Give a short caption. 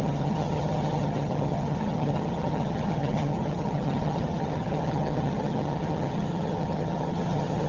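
A steady low hum from a running engine or motor.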